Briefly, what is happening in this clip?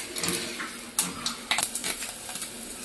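Hot oil crackling and sizzling in a metal pot as seeds and dried red chillies fry for a seasoning, with spoon and pot clatter.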